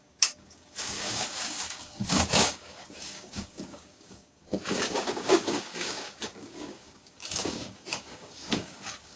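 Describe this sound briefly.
Cardboard box and plastic packing wrap being handled: rustling and crinkling in several bursts, with scattered knocks and taps against the box.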